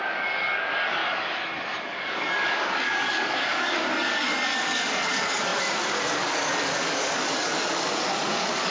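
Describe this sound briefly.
Airbus A320-214's CFM56-5B turbofan engines on landing approach.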